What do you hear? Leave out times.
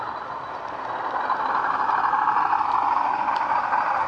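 Model Class 40 diesel locomotive's DCC sound decoder playing the English Electric diesel engine running, through a pair of small 27mm speakers.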